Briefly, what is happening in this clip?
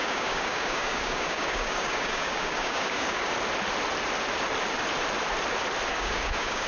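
Shallow, rocky mountain river flowing over stones, a steady rush and babble of water. A few brief low bumps come through now and then.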